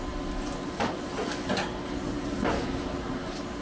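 Metal baking tray being slid off a pellet grill's grate, knocking against the metal a few times, once about a second in and loudest a little past halfway, over a steady hum.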